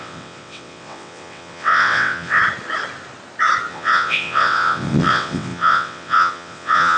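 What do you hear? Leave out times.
Crows cawing in repeated runs: a fainter series of caws.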